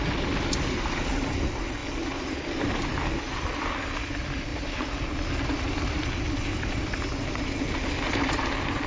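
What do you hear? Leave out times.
A KHS 7500 enduro mountain bike riding fast down a dirt singletrack: wind buffeting the camera microphone and the tyres rolling over dirt, with an even hum underneath and a few sharp clicks as the bike goes over rough ground.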